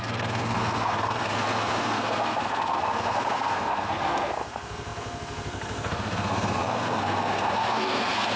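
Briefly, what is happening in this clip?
ATV engine running under load while its front-end loader pushes and lifts snow, revving up and easing off in turn with the work.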